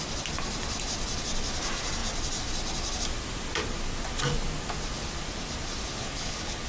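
Light scratching and a few scattered sharp clicks from a computer pointing device worked by hand at a desk, during clone-stamp retouching in Photoshop.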